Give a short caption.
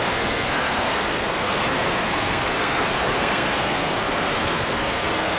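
Steady, even hiss of static from an analog FPV video receiver's audio channel, with no motor sound.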